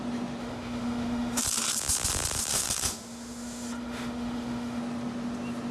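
Wire-feed welder arc crackling for about a second and a half, a single tack weld joining a steel rod to a steel bracket; it cuts off abruptly. A steady low hum runs before and after the weld.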